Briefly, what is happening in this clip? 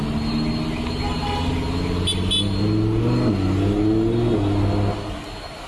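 Lamborghini Huracán's V10 engine running loud under throttle.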